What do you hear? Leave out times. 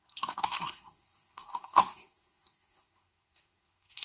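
Close-up chewing and crunching of crispy fried dried fish, with small crackles as pieces are torn off by hand.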